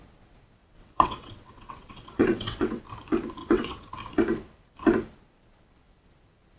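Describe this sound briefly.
Typing on a computer keyboard.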